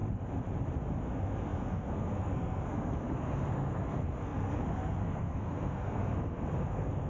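Steady low rumble of a car driving: road and engine noise that holds even throughout.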